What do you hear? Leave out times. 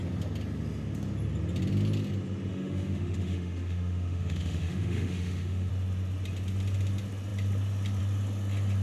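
Jeep Cherokee engine pulling slowly up a steep dirt hill, its pitch rising and falling with the throttle.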